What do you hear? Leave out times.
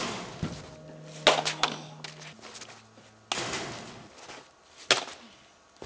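Sharp hollow knocks of a plastic Blitzball being batted and pitched around.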